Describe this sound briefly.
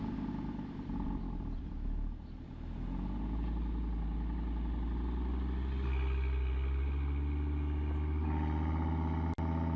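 Audi RS3 8V's 2.5 TFSI five-cylinder engine heard through its RS exhaust with both exhaust valves held open by an SST valve-control box, pulling through the gears in town.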